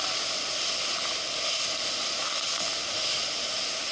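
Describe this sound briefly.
Waterfall spray and falling water drenching the camera from an open boat beneath the falls.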